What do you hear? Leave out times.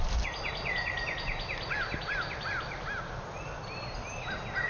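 Turkey yelping.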